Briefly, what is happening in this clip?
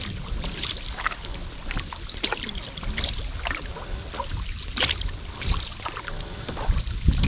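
Kayak paddle strokes on a slow river.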